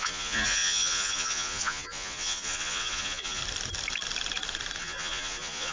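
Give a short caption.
Short-beaked common dolphins whistling underwater: several high whistles that rise and fall and overlap.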